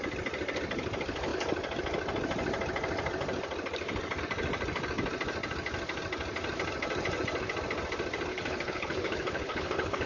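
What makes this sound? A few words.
tractor engine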